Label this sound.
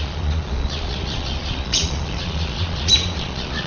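bird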